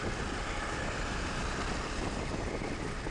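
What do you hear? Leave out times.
Motorcycle being ridden at road speed: a steady mix of engine and wind noise on the microphone.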